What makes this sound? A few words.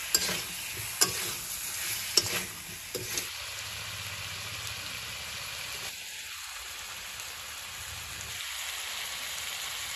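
frying pork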